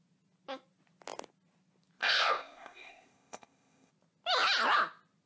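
A dog barks twice, loud and about two and a half seconds apart, with fainter short sounds and clicks before and between.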